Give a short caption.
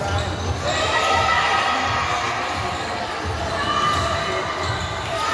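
Basketball game in a large, echoing gym: a basketball bouncing on the court with repeated low thuds, under players' and spectators' voices.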